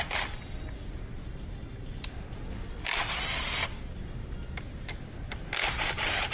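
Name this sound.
power driver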